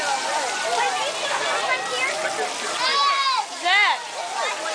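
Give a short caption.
Many children's voices shouting and chattering at once over the steady hiss and splash of splash-pad water jets.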